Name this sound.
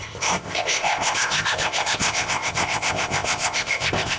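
metal file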